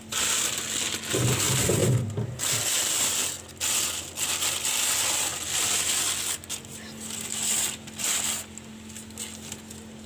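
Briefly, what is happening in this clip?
Plastic bags and newspaper rustling and crinkling in irregular bursts as a bundle of long beans is pulled out of a fridge vegetable drawer and handled, over a low steady hum.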